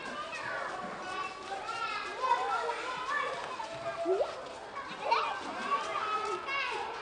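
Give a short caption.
Many schoolchildren chattering and calling out at once, their voices overlapping.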